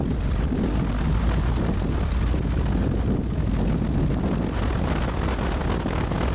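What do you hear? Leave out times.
Zenith CH200's piston engine and propeller running steadily at taxi power, a loud low drone.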